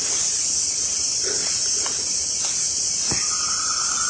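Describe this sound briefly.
Night insects chirring in a steady high-pitched drone.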